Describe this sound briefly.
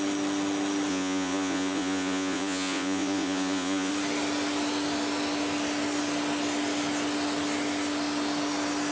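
Vacuum cleaner running steadily, a rush of air under a constant pitched motor hum.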